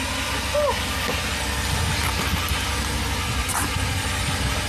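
Off-road vehicle's engine running low and steady as it creeps down a rock drop, with a few faint knocks.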